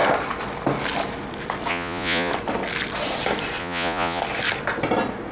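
Hands handling a cardboard product box and its contents: irregular rustling, scraping and small clicks of cardboard and paper, with a louder rustle just after the start.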